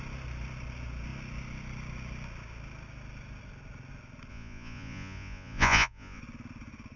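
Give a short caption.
2008 KTM 450 EXC's single-cylinder four-stroke engine running at low revs, its pitch rising and falling with the throttle.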